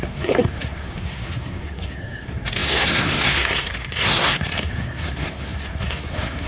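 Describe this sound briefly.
Cucumber leaves and vines rustling as a hand pushes in among them.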